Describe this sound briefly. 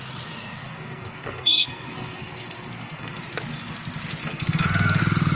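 A motorcycle engine running nearby.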